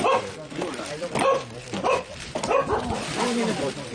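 Dogs barking: five or six short, separate barks spread over a few seconds.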